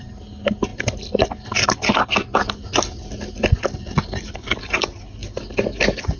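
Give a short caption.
A dog eating close to the microphone: irregular crisp bites and crunches with chewing in between.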